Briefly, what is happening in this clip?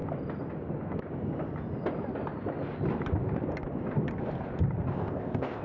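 Dense, continuous crackling and booming of many fireworks and firecrackers going off across the city.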